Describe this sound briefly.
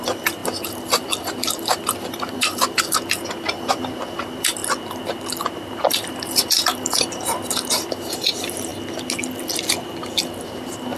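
Close-miked chewing and wet mouth clicks of a man eating rice and chicken liver and gizzard curry by hand, many short sharp smacks in an uneven run.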